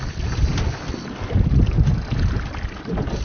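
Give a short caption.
Wind buffeting the microphone in gusts.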